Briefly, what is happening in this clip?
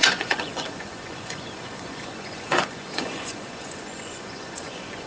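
A few light clicks and clinks of a metal mower-deck washout port fitting and its bolt being handled and set against the deck.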